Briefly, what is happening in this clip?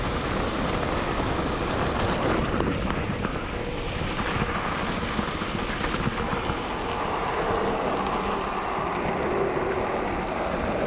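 Wind buffeting the microphone and tyres rumbling on a dirt trail as an electric mountain bike descends at speed, steady throughout.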